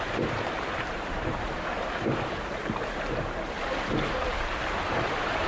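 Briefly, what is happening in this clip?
Wind and water ambience on an open shore.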